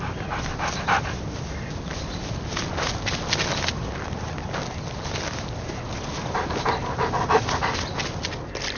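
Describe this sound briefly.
A dog panting as it runs through long grass, with the swish and patter of its movement.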